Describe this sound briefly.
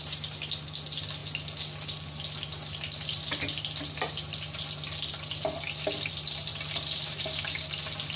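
Green chillies, a cinnamon stick and cardamom sizzling in oil in a wok, a steady hiss with small scattered crackles: whole spices tempering in oil that is not very hot.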